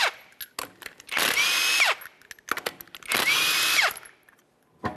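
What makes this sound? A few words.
impact wrench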